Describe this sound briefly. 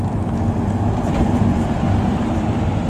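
Diesel city buses moving through a terminus.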